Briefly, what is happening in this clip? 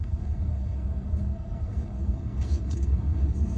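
Steady low road rumble inside the cabin of a moving car.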